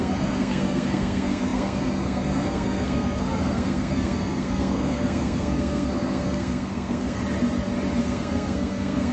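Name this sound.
stationary engine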